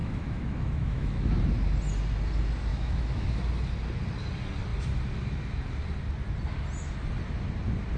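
Steady city traffic noise: a constant low rumble under an even hiss, with two brief faint high chirps, one about one and a half seconds in and one near the end.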